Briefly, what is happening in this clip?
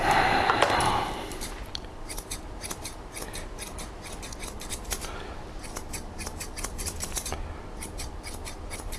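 Grooming shears snipping a bichon frise's coat in quick runs of clicks, in clusters with short pauses between them.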